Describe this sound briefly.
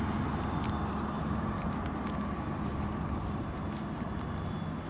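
Car engine and road noise: a steady low rumble that slowly eases.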